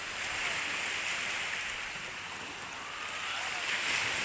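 Small sea waves breaking and washing up a sandy, stony shore, a steady surf hiss that swells again about four seconds in.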